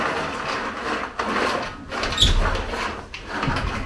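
Cocoa beans rustling and rattling as hands stir and spread them in a large metal basin, with a low thump about halfway through.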